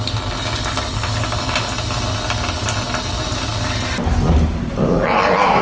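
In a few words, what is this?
running water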